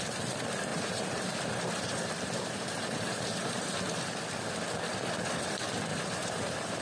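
Heavy monsoon rain falling steadily, hitting an umbrella just above the microphone and the wet ground.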